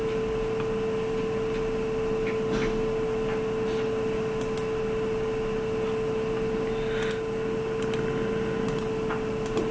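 Computer keyboard keys clicking a few times, scattered, over a steady background hum.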